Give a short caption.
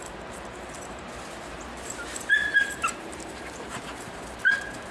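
A dog barking in short, high-pitched yelps.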